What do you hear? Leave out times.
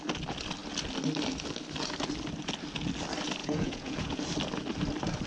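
Mountain bike rolling over a rough grassy trail: steady tyre and frame rattle with sharp knocks as it jolts over bumps.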